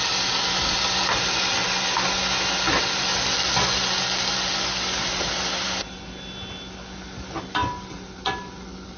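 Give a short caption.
Chopped white onions sizzling in a hot non-stick saucepan, dry-fried before any oil goes in, while a wooden spoon stirs them and now and then knocks against the pan.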